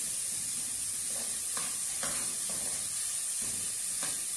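Diced onion and garlic sizzling in hot oil in an aluminium caldero, with a metal spoon scraping and tapping against the pot as it is stirred. A louder knock of the spoon comes near the end.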